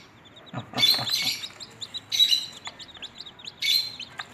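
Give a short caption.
Baby chicks peeping.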